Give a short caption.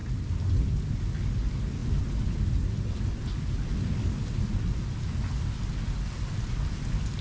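Thunderstorm: steady rain falling, under a deep rolling thunder that rumbles almost without a break.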